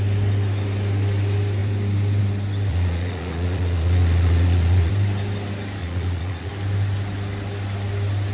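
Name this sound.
vehicle engine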